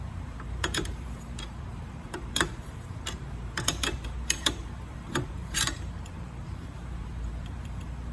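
Metal clicks and clinks of a wrench working the nut on a threaded steel axle bolt as it is loosened. The clicks come in irregular clusters of a few, over a steady low hum.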